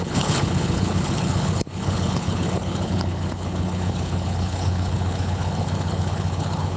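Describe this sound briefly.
1929 Ford Model A's four-cylinder flathead engine idling steadily after a cold start.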